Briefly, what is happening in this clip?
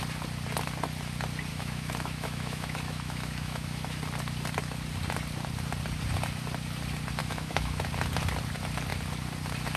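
Light rain and dripping water outdoors: scattered drops ticking irregularly, over a steady low hum.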